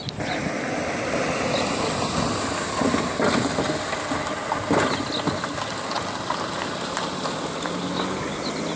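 A car going slowly over the rough, gravel-strewn railway crossing: a steady rush of tyres on grit and broken asphalt with a few sharp knocks, and faint bird chirps.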